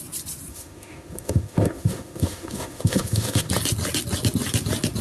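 A spoon stirring wet, sticky slime in a bowl: squelching and clicks of the spoon against the bowl. It starts with a few knocks about a second in and becomes a quick, irregular clicking run.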